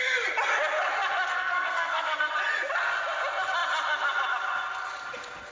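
A long, high-pitched laugh that starts suddenly and fades out near the end.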